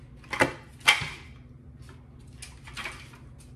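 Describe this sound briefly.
Hard plastic parts of a Kenner Ecto-1 toy car being handled: a few sharp clicks and knocks.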